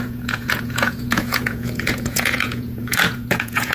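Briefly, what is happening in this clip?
Scissors snipping at plastic wrapping and tape on a Pikmi Pops toy cup, the plastic crinkling: irregular clicks and crackles.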